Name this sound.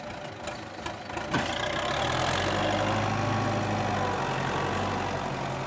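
tractor engine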